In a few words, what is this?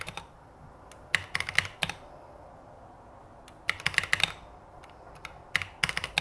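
mechanical keyboard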